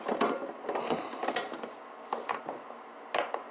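Irregular metal clicks and knocks of tools and nut-and-bolt hardware as a bolted mount bracket is worked loose, about half a dozen sharp ticks spread over the few seconds.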